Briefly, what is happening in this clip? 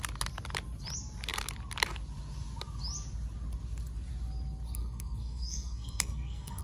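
Small birds chirping.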